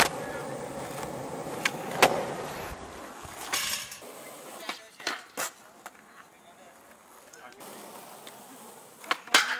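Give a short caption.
Skateboard wheels rolling on concrete, with sharp clacks of the board and trucks hitting the ground and rail.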